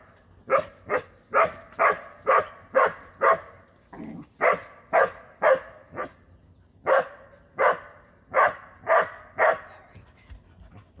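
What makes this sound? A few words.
dog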